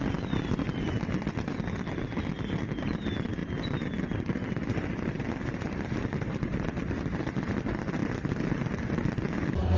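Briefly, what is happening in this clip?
A fireworks barrage: a dense, continuous crackle of many small explosions going off together.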